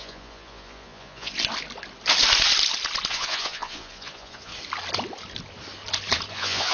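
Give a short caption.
A dog splashing and sloshing while swimming in a pool and lunging at a skimmer net on a pole.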